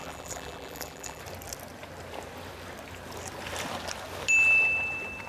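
A single bright chime-like ding about three-quarters of the way in, one steady high tone that rings and fades over about a second and a half. Before it, only faint scattered clicks and crunches of raw shrimp being chewed.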